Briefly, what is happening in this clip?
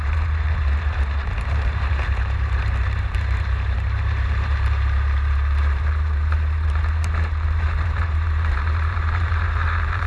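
Racing kart's engine running hard through a lap, heard from the onboard camera on the kart.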